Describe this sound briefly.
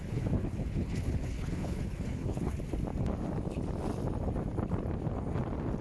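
Wind buffeting the microphone in a steady rush, with small sea waves washing against shoreline rocks.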